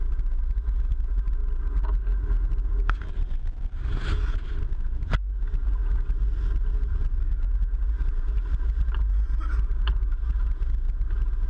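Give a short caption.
Sportfishing boat's engines running with a steady, heavy low rumble, mixed with wind and water noise.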